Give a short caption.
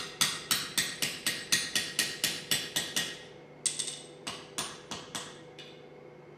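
Blacksmith's hammer striking glowing spring steel on an anvil, each blow ringing.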